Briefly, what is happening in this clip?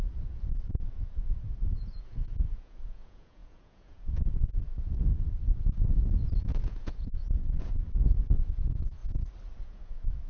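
Wind buffeting the camera's microphone in gusts.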